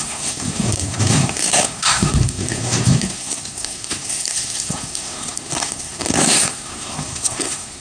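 Plastic poly mailer crinkling and rustling as it is handled and pulled open, in irregular bursts, with the loudest crackles about five and a half and six and a half seconds in.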